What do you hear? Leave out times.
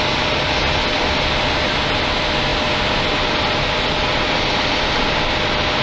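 Steady running noise inside a moving passenger train carriage: the rumble of the train on the rails with a constant hum underneath.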